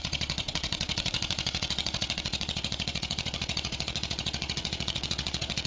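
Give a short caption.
John Deere 420 crawler's two-cylinder all-fuel engine, running on petrol, just started.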